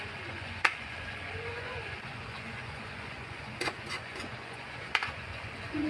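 Chicken pieces frying gently over low heat with a steady soft sizzle, while a spatula stirs them, giving a handful of sharp knocks and scrapes against the pan.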